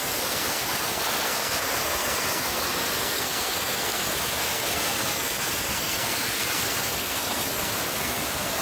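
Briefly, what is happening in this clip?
Rain-swollen river in flood, rushing steadily over and past a low concrete causeway with churning white water.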